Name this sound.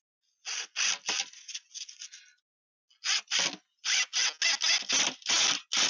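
scraping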